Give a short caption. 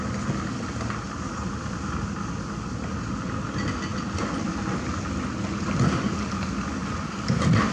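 Kobelco SK75 mini excavator's diesel engine running steadily with a high whine, while its steel bucket digs into rocky soil with a few sharp clanks and knocks.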